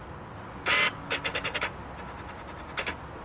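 A short rustle about half a second in, then a quick run of about six clicks and two more clicks a second later: something being handled close to the microphone, over faint room hiss.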